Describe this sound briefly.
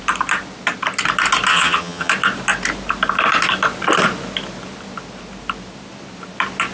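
Typing on a computer keyboard.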